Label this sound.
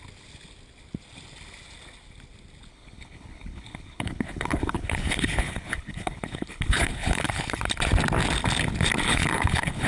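water splashing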